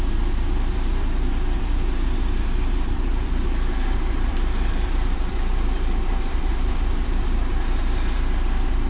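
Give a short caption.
MAN NG 312 articulated bus's diesel engine idling steadily with a deep rumble, heard from inside the bus.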